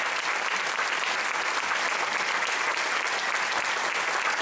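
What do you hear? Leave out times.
A theatre audience applauding steadily, many hands clapping at an even level.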